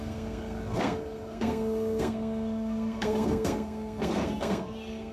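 Horizon APC-T61 hydraulic paper cutter running with a steady hum that swells twice, punctuated by about eight sharp knocks and clunks as the machine is worked.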